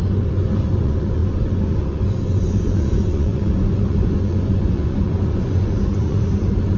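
Steady road and engine rumble heard inside a car's cabin while cruising at highway speed, with a low, even hum.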